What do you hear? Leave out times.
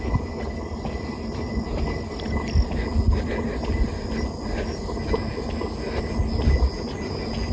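Insects chirring steadily, a high-pitched, rapidly pulsing sound.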